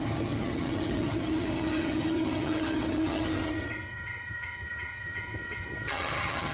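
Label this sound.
train horn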